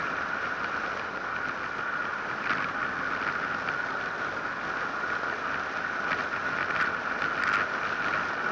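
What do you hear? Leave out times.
Steady rush of wind and road noise on a bike-mounted action camera during a fast road-bike descent, with a few sharp knocks as the bike jolts over bumps in the tarmac.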